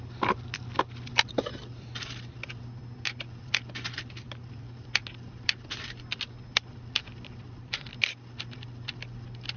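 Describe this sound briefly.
Small plastic beads clicking and rattling against each other and a clear plastic tray as they are picked out and threaded onto elastic cord.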